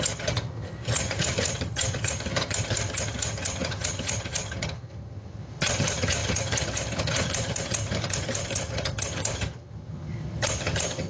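1960s Smith Corona Sterling manual typewriter being typed on: a quick run of sharp key and typebar strikes, several a second, broken by three short pauses.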